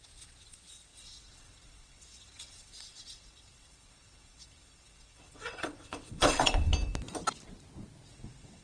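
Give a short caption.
Metal parts of a rusty old Nestor Johnson manual card shuffler clinking and rattling together as it is taken apart by hand.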